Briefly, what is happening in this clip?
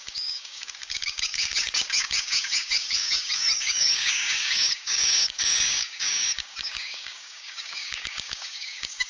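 Edible-nest swiftlets twittering in a dense, rapid, rattling chatter. This is a 'suara inap' lure call, the roosting sound played in swiftlet houses to get the birds to settle and stay the night.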